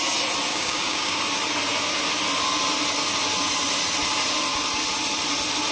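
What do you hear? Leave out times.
Band sawmill running steadily with its blade ripping lengthwise through a teak log, a constant loud machine noise.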